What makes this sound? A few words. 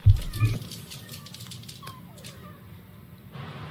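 cat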